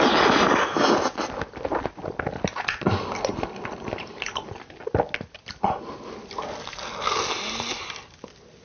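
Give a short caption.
Close-miked eating.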